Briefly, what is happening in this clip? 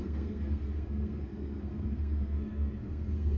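Elevator car travelling down its shaft.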